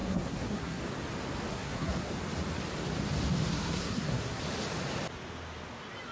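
Floodwater rushing in a torrent along a street: a steady loud rushing noise with a low rumble. About four and a half seconds in it cuts off abruptly to a quieter, even hiss of water.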